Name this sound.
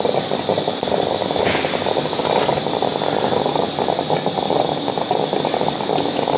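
surgical instruments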